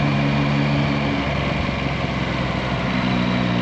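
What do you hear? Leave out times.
Yamaha Tracer 9 GT's three-cylinder engine running at steady revs under heavy wind and tyre rush.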